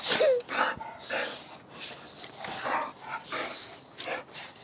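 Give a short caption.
Dogs play-fighting at close range, snarling and barking.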